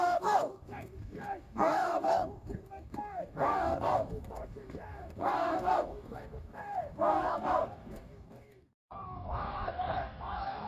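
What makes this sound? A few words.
chanting group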